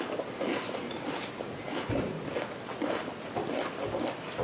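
A child chewing a mouthful of cereal close to the microphone: faint, irregular crunching and mouth clicks.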